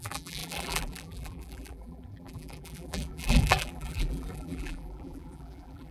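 Tape being wrapped around a boiler flue pipe by gloved hands: irregular crinkling, rubbing and small clicks as the tape is pressed onto the pipe. There is a dull knock against the pipe about three seconds in.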